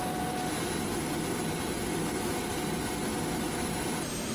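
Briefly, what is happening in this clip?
Steady aircraft engine noise heard from inside a cargo plane's hold.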